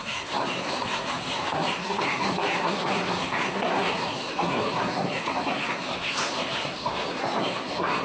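White chalk scribbling hard and fast on a blackboard: scratching, rubbing strokes in quick, uneven succession, the loudest about three and a half seconds in.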